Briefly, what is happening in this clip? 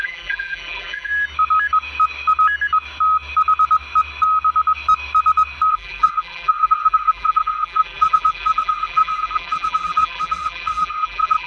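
Radio receiver audio of a Morse code (CW) signal: a single steady beep keyed on and off in quick dots and dashes, with other steady carrier tones and hiss underneath.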